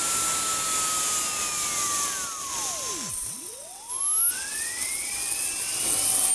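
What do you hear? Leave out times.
JetJoe 1400 model jet turbine spooling down from high power.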